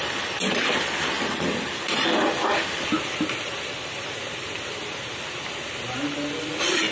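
Pakoras deep-frying in hot mustard oil in a kadhai, a steady sizzle, with a slotted metal spoon striking the pan sharply twice and a louder clatter near the end.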